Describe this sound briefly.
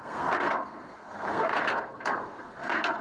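Steady rushing noise of motorway traffic below.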